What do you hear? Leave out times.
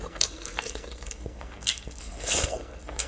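Close-miked eating sounds: wet chewing and biting with many sharp mouth clicks and crunches, as biryani rice and a curry-soaked chicken drumstick are eaten by hand.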